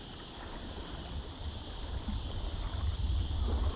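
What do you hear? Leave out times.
Water lapping around a packraft on a calm river.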